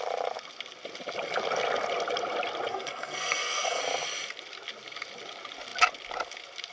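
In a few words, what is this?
water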